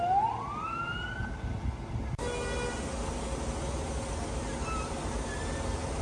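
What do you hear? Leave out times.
Ambulance siren wailing.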